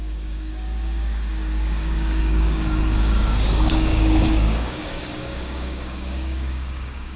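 A car's engine running close by, its low rumble growing louder for about five seconds and then dropping away suddenly. Two sharp clicks about half a second apart come just before the drop.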